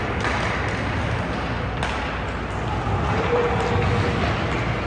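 Ice hockey play in a rink: two sharp clacks of puck and sticks, about half a second in and again about two seconds in, over steady rink noise.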